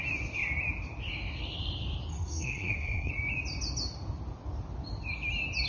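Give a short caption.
Several songbirds singing and calling together, a dense mix of high chirps and rapid trills, over a low steady rumble.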